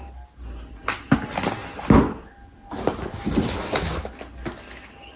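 Cardboard diamond painting kit boxes being handled and set down on a stack: a few knocks, the loudest about two seconds in, then rustling of the boxes and packaging.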